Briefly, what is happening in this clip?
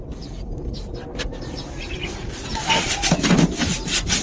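A paintbrush scrubbing liquid rust converter onto a corrugated galvanized iron roof sheet: the bristles rasp over the ribbed metal in quick repeated strokes, with a few sharp knocks scattered through.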